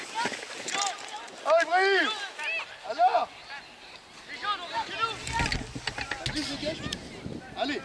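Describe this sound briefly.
Children and coaches shouting and calling out in a youth football match.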